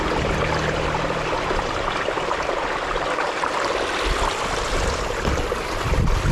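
Steady rushing of flowing water from a stream, an even hiss, with a few low thuds near the end.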